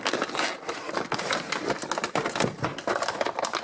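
Cardboard toy box being opened by hand and its plastic packaging tray slid out, a dense run of crinkles, clicks and scrapes.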